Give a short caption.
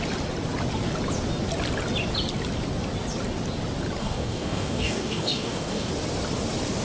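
Steady running, pouring water with short high bird chirps scattered throughout.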